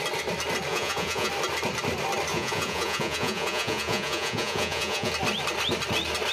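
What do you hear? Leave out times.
Drums beaten in a fast, continuous roll, loud and steady, over the noise of a crowd.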